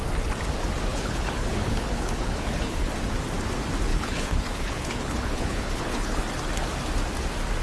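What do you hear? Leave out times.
Steady heavy rain falling.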